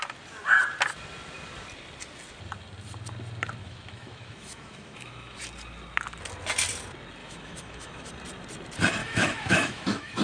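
A few sharp clicks of a hand knife cutting garlic and green chilli. Near the end comes a run of quick scraping strokes, about three a second, as fresh coconut is grated on a serrated coconut scraper.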